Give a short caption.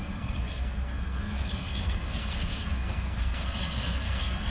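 Wind rushing over a GoPro microphone on a moving Yamaha Mio scooter, with the engine running underneath as a steady heavy rumble.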